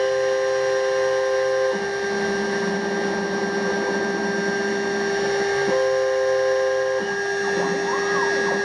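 Homemade CNC router milling styrene with a small ball-end mill. The water-cooled spindle gives a steady whine under the stepper motors' tones, which change pitch every few seconds as the axes move, with a rising-and-falling sweep near the end.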